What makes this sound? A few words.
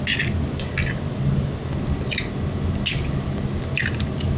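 sink sprayer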